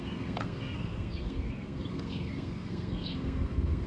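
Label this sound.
lawn mower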